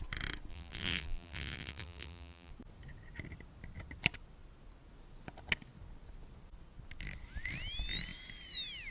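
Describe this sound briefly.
Omega De Ville watch movement's keyless works clicking as the crown stem is pulled and pushed between its positions.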